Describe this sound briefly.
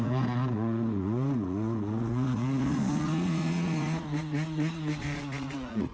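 Dirt bike engines revving up and down repeatedly, loud throughout.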